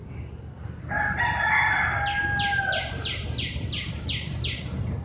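A rooster crows once, a long drawn-out call, and a small bird calls over it with a quick run of about eight high notes that each fall in pitch.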